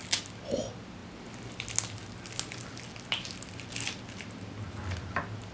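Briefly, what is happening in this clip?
Crispy fried chicken being torn apart by hand: the breaded crust crackles and crunches in a scattered string of sharp crackles, with soft squishes from the meat.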